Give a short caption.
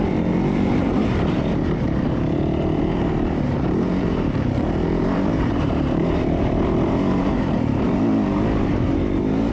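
2020 Yamaha YZ450F dirt bike's single-cylinder four-stroke engine under way, its pitch rising and falling repeatedly as the throttle is worked.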